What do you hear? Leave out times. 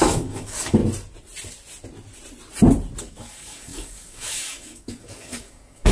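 A sheet of plasterboard being pushed and pressed flat against a wall by hand, with irregular scuffing and rubbing and a few sharp knocks.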